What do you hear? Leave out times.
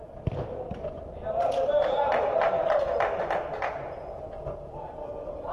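Echoing sounds of an indoor small-sided football game in a large hall: players calling out and the occasional thud of the ball being kicked.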